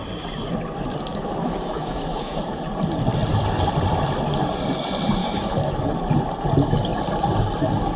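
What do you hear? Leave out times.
Underwater ambience picked up by a camera in its waterproof housing: a steady muffled wash of water noise.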